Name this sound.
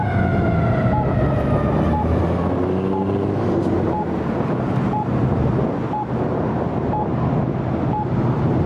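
fire truck siren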